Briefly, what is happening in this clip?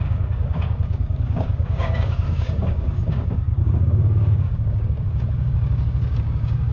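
Motor vehicle engine running steadily with a low pulsing rumble, with scattered knocks and rattles over it.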